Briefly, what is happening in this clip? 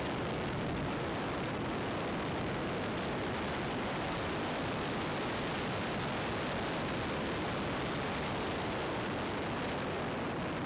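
Loud, steady rush of air buffeting the microphone of a camera mounted on a hang glider's wing in flight, with no engine or other pitched sound.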